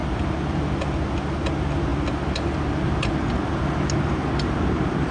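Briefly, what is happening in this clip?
Steady low background rumble, with faint, light metallic clicks scattered through as bolts with nylon washers are started by hand into a steel bracket.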